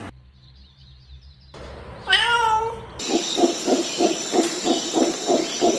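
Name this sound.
cat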